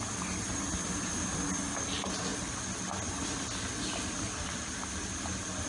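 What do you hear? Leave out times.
Food cooking in pots on a gas stove.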